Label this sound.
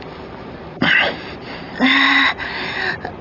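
human voice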